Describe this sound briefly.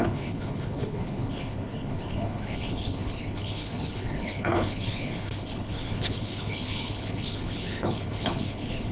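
A hand mixing flour and warm water into dough in a bowl: quiet rubbing and squishing.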